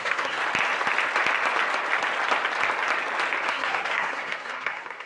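Audience applauding: dense, sustained clapping that fades out near the end.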